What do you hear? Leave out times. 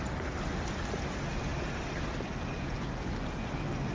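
Steady rushing of flowing water over a low city rumble.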